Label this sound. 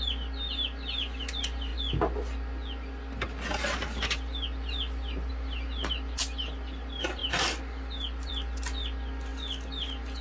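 chick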